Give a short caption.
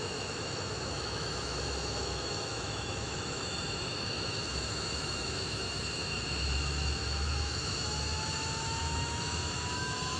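F-15C Eagle's Pratt & Whitney F100 turbofan engines running with a steady high turbine whine.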